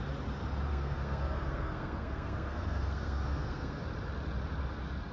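Steady low rumble of a road vehicle with road noise, easing a little near the end.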